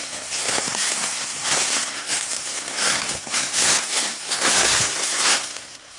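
Footsteps crunching through dry leaf litter and twigs, with brush rustling, in an uneven run of crackling steps.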